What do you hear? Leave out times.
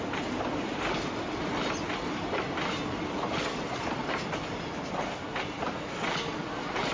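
Indian Railways WAP-7 electric locomotive passing close by, hauling a long train of passenger coaches: a steady rumble of steel wheels on rail.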